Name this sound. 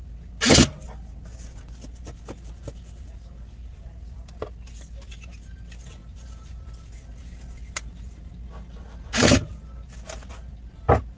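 clunk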